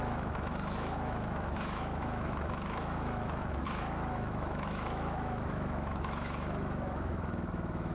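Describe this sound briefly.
Husqvarna riding mower's Briggs & Stratton engine starts on choke and runs steadily.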